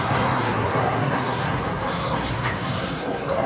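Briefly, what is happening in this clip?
Small songbirds in a tree chirping.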